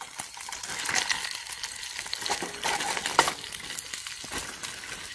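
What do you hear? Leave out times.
Food cooking in a pan.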